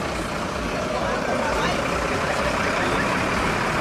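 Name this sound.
siren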